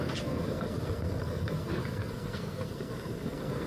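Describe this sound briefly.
N-gauge model railway camera car running along the track: a steady motor whir and wheel rumble on the rails.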